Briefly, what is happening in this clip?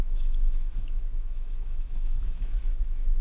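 Low, fluttering rumble of wind on the microphone aboard a boat, over a faint wash of water.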